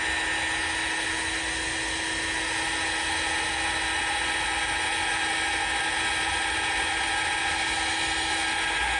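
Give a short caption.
Small craft heat gun running steadily, a high fan whine over a rush of blown air, as it dries wet acrylic paint.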